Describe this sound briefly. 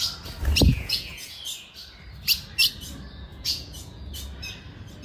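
Female ultramarine grosbeak (azulão) giving short, high call notes, one after another at uneven intervals. A few low thumps break in.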